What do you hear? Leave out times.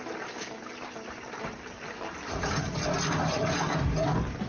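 Olive oil being poured into a frying pan on a gas stove, a quiet liquid trickle.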